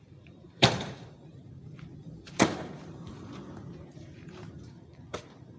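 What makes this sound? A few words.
bang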